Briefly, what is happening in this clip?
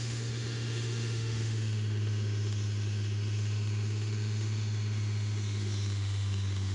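Antique tractor engine working hard under the load of a pulling sled.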